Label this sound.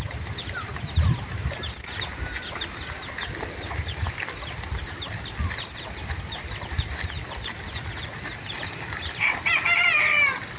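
birds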